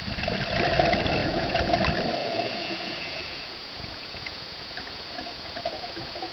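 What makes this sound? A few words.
exhaled bubbles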